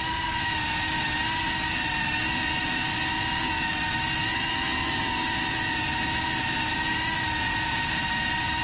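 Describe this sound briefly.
FPV quadcopter's brushless motors and propellers whining steadily in flight.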